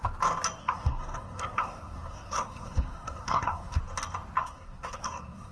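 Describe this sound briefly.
A metal hand tool grips and turns a corroded nut off an exhaust-flange stud.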